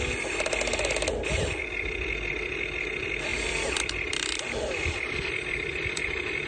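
Huina 1550 RC excavator's electric motors and gearboxes whirring as the upper body swings and the boom moves, with a quick run of gear clicking about half a second in and short louder bursts around the middle and near the end.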